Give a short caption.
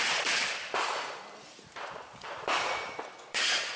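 Pistol shots fired in quick pairs and short strings.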